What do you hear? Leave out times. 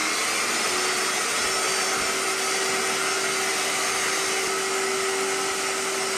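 Shop vacuum running, its hose being worked over a person's dusty clothes.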